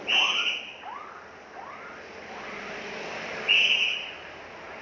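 Two short, shrill whistle blasts about three seconds apart, the kind a traffic police whistle gives when flagging down vehicles. In the first two seconds a run of short rising chirps comes about twice a second, over steady traffic noise.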